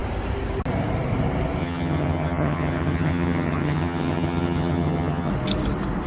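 Steady low rumble with a faint hum, of the kind made by distant engines. A few light clicks come near the end.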